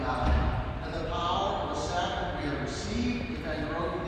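Indistinct speech in a large, echoing church, with a low thump about half a second in.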